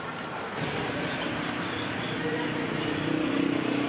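Street traffic noise with a vehicle engine running, getting louder toward the end, and people's voices.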